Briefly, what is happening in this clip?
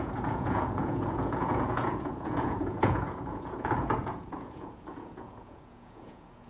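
Portable basketball hoop's plastic base being wheeled across stone pool-deck pavers: the wheels roll with a rumbling rattle and repeated knocks.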